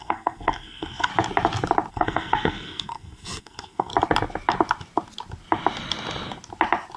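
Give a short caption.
Precision Torx screwdriver turning a stripped screw out of a laptop hard drive's metal case: many small irregular clicks and short bouts of gritty creaking as the bit grips and the screw turns.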